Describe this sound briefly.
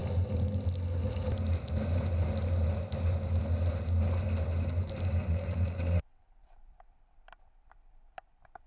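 Car driving along, heard from inside: a steady low drone of engine and road noise.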